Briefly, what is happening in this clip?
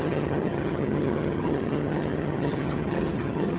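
Freight train cars rolling past close by: a steady, loud rumble and rattle of steel wheels on rail.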